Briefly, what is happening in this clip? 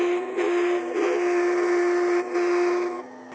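Mini lathe cutting tool fed into spinning aluminium stock, chattering with a loud, horrible-sounding ringing squeal that breaks off briefly a few times.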